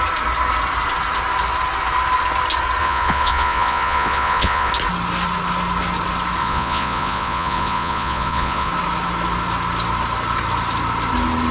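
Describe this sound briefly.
Water spraying steadily from an outdoor shower and splashing onto the wooden floor, with a few sharp taps and drips.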